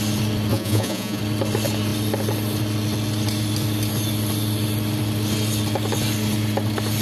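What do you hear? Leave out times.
Slate-chip grooving machine running with a loud, steady electric-motor hum and a constant grinding hiss, with scattered small clicks throughout.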